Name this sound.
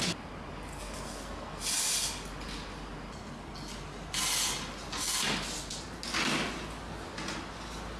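twine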